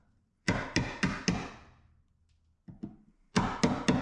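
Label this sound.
hammer and chisel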